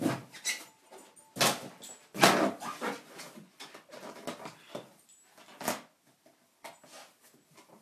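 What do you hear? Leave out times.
A dog playing with an inflated rubber balloon, knocking and rubbing it with its nose and mouth in irregular spells.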